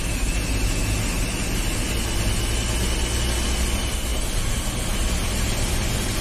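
Steady engine drone and road noise heard from inside a moving vehicle's cabin, deep and continuous, with a faint high whine over it that drifts slightly in pitch.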